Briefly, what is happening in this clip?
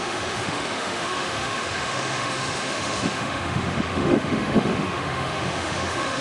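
National 9125A telescopic crane on an International 7500 truck working its boom: the truck engine runs under hydraulic load with a steady hydraulic whine.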